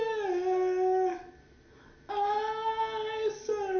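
A woman singing unaccompanied in long, drawn-out notes: one held note slides down and ends about one and a half seconds in, then after a short pause another long note is held to the end.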